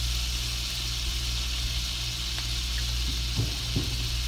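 A pat of butter sizzling steadily as it melts in a hot nonstick frying pan, a continuous hiss over a low steady hum.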